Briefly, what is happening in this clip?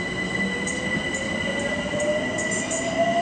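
London Overground Class 378 electric multiple unit pulling out, its traction motor whine rising steadily in pitch as it gathers speed, over a steady high electrical whine. Brief high squeaks from the wheels come through several times.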